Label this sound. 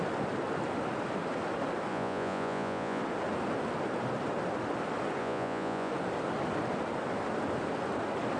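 river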